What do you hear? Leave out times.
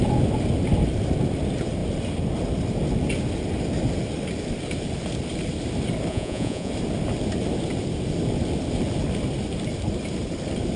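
Wind buffeting the microphone over the rumble of a mountain bike rolling along a dirt trail.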